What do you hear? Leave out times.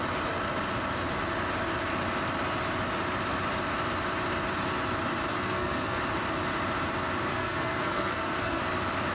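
Diesel engine of a KiHa 40 railcar running, heard from inside the car.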